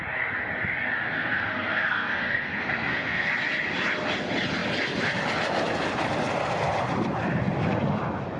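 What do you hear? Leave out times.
Eurofighter Typhoon's twin EJ200 turbofan engines on landing approach.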